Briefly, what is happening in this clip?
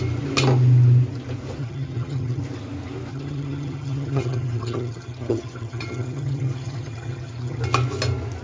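A spatula stirring chicken and turnip chunks in a thick spiced gravy in an aluminium pot, scraping and knocking against the pot, while the masala fries.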